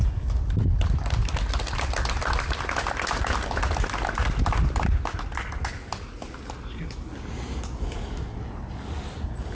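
A crowd applauding. Scattered clapping thickens a second or two in, then thins out and dies away about five seconds in.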